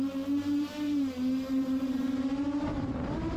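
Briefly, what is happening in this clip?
iFlight Helion 10, a 10-inch FPV quadcopter, in flight: its motors and propellers make a loud, pitched buzz that wavers up and down as the throttle changes.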